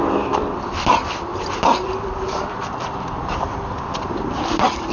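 Boxing gloves landing straight right hands on a hanging heavy bag: a punch about a second in, another about a second later, and two more close together near the end, each a short sharp thud.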